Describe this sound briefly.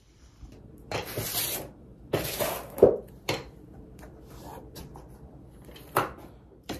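A few brief rustles and soft bumps of a foam roller being handled and rolled on an exercise mat.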